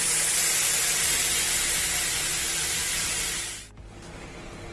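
Milk poured into a hot pan of grated carrots frying in ghee, sizzling with a loud, steady hiss that cuts off abruptly near the end, leaving only a faint simmer of the milk bubbling in the pan.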